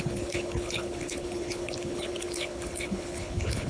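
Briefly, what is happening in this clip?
A cat chewing and licking soft, crumbly white cheese close to the microphone: a quick, irregular run of mouth clicks and smacks.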